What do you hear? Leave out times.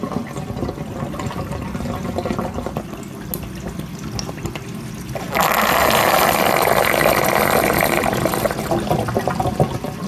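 Water draining through a Bean Animal aquarium overflow as it recovers from a power cut and is not yet running silent: a steady trickling and gurgling.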